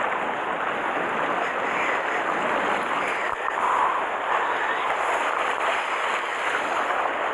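Steady wash and slosh of sea water against shore rocks. Two sharp clicks come close together about three and a half seconds in, and another near the end.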